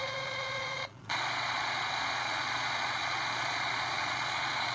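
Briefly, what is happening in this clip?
Sony clock radio's speaker hissing with untuned static, steady whistling tones laid over the noise.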